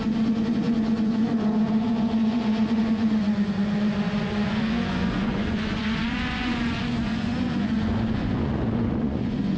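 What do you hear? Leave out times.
Traxxas Aton quadcopter drone's motors and propellers whirring with a steady hum, the pitch drifting up and down a little as the motors change speed in flight.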